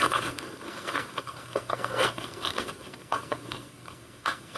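Plastic packaging crinkling and small cardboard product boxes being handled, with scattered light clicks and taps, two sharper taps in the second half.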